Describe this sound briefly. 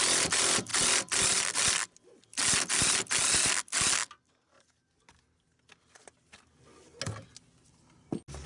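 Cordless impact wrench running in a series of short trigger bursts, rattling a loosened nut off a leaf spring bolt.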